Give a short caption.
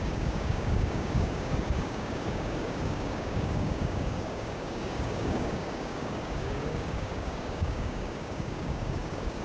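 Surf washing onto a sandy beach, mixed with wind buffeting the microphone.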